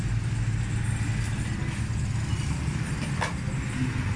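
Steady low rumble of background noise, with a couple of faint clicks, one about one and a half seconds in and one about three and a half seconds in.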